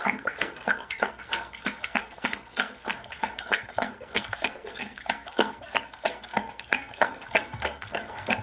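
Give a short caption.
A pit bull lapping homemade vegetable soup from a glass bowl with its tongue: a rapid, steady run of wet slurping laps that goes on without a break.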